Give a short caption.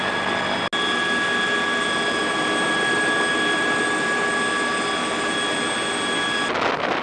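Sikorsky CH-53K King Stallion heavy-lift helicopter in flight.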